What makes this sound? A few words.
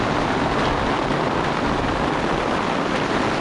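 rain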